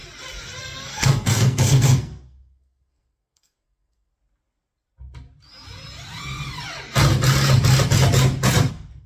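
Power drill driving screws into wood: two runs of the motor, each getting louder as the screw goes home, about a second in and again about seven seconds in.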